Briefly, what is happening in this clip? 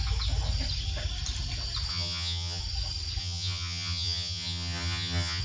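Birds chirping over and over in high short calls.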